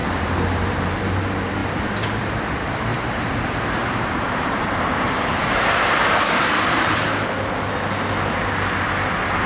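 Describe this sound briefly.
Street traffic: a steady wash of road noise with several cars passing one after another, each swelling and fading.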